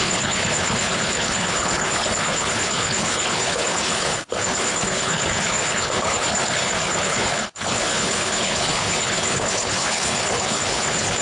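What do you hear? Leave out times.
Canned fish in tomato sauce simmering in a wok.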